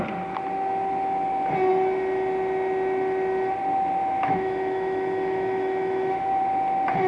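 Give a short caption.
Hwacheon Hi-Tech 200A CNC lathe running.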